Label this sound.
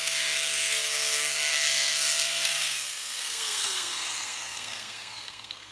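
angle grinder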